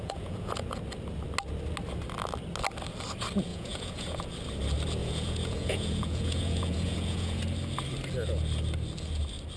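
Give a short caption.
Handling noise from a camera strapped to a walking dog's harness.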